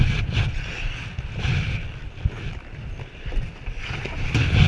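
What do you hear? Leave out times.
Ice skate blades scraping and carving on rink ice, with rumbling movement and handling noise on a camera worn by a bandy goalkeeper.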